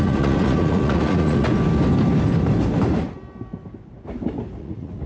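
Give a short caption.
Passenger train passing close on a steel truss bridge.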